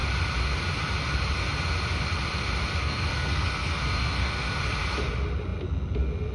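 5015 blower fan on a 3D printer's part-cooling shroud running at high speed with a steady rushing hiss and a faint whine, then dropping sharply to a quieter low speed about five seconds in, as the fan is stepped down from 90% to 20%.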